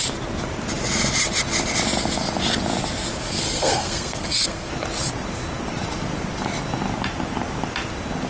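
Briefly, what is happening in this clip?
Persian kitten purring.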